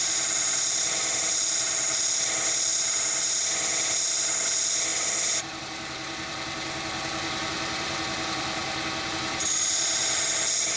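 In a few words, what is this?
lathe grinding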